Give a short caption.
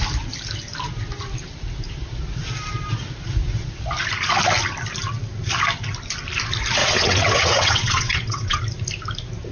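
Water splashing and running in several swells, with drips and small knocks between: hands rinsing fresh greens in water.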